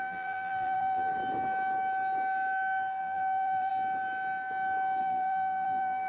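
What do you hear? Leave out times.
Federal Signal 2001-SRNB rotating siren sounding a steady single tone during a test, its loudness dipping now and then as the head turns away.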